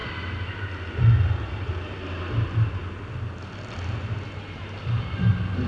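Roller skate wheels rolling on a sports-hall floor: a steady low rumble with a few thumps, under faint voices.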